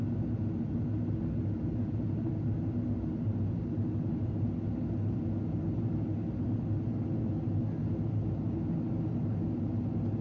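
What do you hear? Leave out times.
Steady, loud cabin noise inside a Boeing 777-300ER in the climb, with the low drone of its General Electric GE90-115B engines and several steady hum tones beneath it.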